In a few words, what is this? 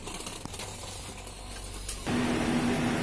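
machinery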